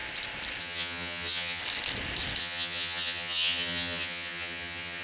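Crinkling and rustling of packaging being handled by hand, with a single sharp click a little under one and a half seconds in and a busier stretch of rustling in the middle.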